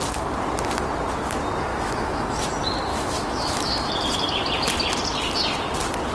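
Footsteps crunching along a leaf-littered woodland path in scattered steps, over a steady outdoor hiss. A bird calls a run of quick, high repeated notes in the middle.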